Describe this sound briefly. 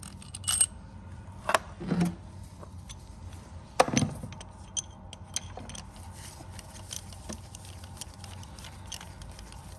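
Hand tools clicking and clinking on metal as a fuel injector is fitted into a Mercedes 651 diesel engine. A few separate clicks come early.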